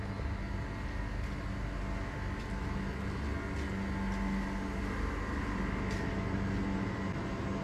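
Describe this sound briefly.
A steady mechanical hum with a few held, even tones.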